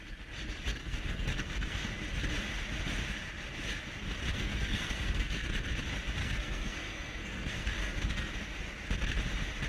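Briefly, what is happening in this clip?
Gusty wind buffeting the microphone, a heavy rumble, over a steady hiss of wind and sea.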